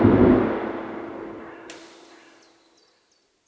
Close to the rhine side on an spring noon. The sound of a siren test alarm ending then fading into the nature ambience crossed by plane traffic sounds passing by. In the distance the sound of a construction site, ships passing by and some passengers on the footwalk.
soundmap nrw - social ambiences and topographic field recordings